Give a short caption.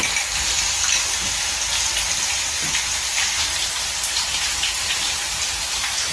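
Lamb ribs, onions and peppers frying in a pan: a steady soft sizzle with scattered light crackles as pats of butter melt in.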